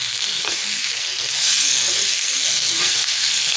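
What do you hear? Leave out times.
Masala-coated sardines sizzling steadily as they shallow-fry in a little oil in a frying pan. A spatula scrapes and taps against the pan now and then as the fish are turned over.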